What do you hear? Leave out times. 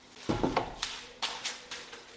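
Power drill driving screws into a wooden block in repeated short bursts.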